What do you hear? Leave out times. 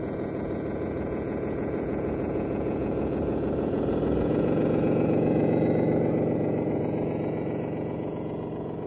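Radio-controlled model trucks driving, with the simulated diesel engine sound of their onboard sound modules running steadily.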